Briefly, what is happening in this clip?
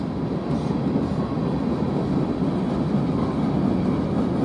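Freight train cars rolling past at speed.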